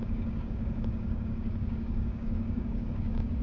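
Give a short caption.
Ford 7.3 L IDI V8 diesel engine running while the pickup drives, heard as a steady low rumble inside the cab with road noise.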